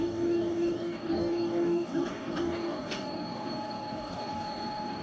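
Canon imagePROGRAF 4100 large-format printer drawing in a paper roll: its feed motor whines in several short runs and stops about two and a half seconds in. A couple of sharp clicks follow near the end.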